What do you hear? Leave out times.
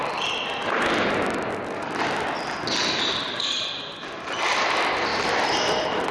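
Squash balls thudding against court walls, several sharp impacts echoing in a large hall.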